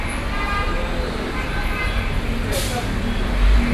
Lu Xun Park, Hongkou District - Noisy sound Recreation Area
Sitting in the square outside cafe, Loud sound inside the park play area, Binaural recording, Zoom H6+ Soundman OKM II
23 November 2013, 12:41